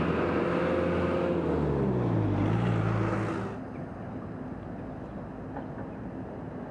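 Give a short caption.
Street traffic noise.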